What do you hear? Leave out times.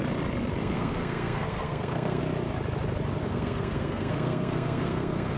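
Minibike's small single-cylinder engine running hard as the bike is ridden fast over a dirt trail, with wind and rattle noise.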